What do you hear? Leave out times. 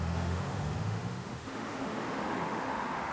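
Steady heavy rain with scattered sharp drips tapping.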